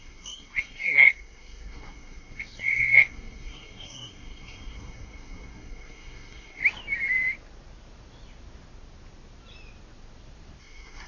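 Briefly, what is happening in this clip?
Parrot calling.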